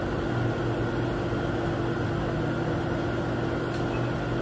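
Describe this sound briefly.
Sharp HMV CNC knee mill running a pocket-milling program: its spindle and drives give a steady mechanical hum with a constant high whine as the table feeds the block under the cutter.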